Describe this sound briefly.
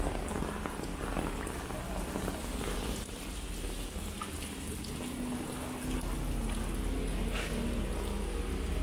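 Steady rain falling on a wet street and pavement.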